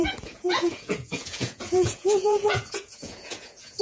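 Excited toy poodles whimpering and snuffling while jumping up and licking in greeting, with short repeated pitched cries and quick rising whines.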